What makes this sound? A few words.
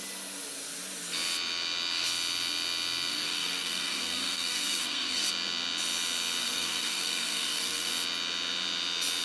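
air compressor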